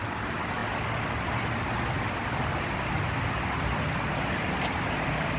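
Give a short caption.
Road traffic with wind on the microphone.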